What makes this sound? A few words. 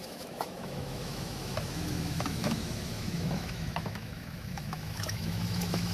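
road traffic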